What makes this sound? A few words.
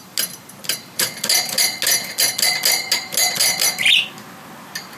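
budgie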